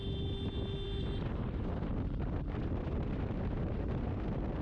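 Steady wind rush on a helmet microphone from a motorcycle riding at road speed, with a vehicle horn held for about a second and a half at the start before cutting off.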